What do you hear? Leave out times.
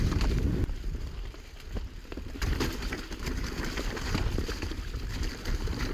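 Giant Trance mountain bike descending a rough dirt and stone trail: tyres rolling and crunching over loose ground, with rattles and knocks from the bike and a steady rush of wind on the camera's microphone.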